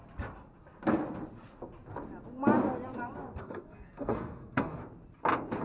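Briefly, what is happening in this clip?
Indistinct talking in short bursts, with a few sharp knocks and thumps from people climbing aboard a metal boat with a plank deck.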